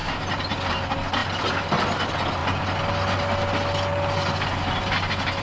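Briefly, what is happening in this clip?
Hitachi long-reach excavator working in rock: its engine runs with a steady low hum, a thin whine comes and goes, and rock clatters and scrapes against the bucket.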